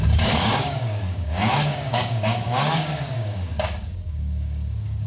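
Car engine mounted in a homemade helicopter frame, revved up and down in several short blips, then settling to a steady idle about four seconds in.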